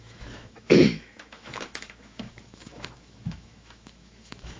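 A single short cough from the person filming, about a second in, among faint clicks and rubbing from the handheld phone being moved around.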